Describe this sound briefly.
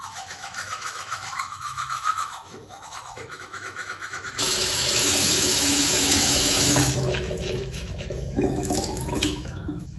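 Toothbrush scrubbing teeth.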